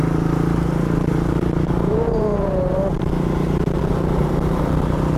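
Motorcycle engine running steadily while riding, with road and wind rumble. A short gliding tone rises and falls about two seconds in.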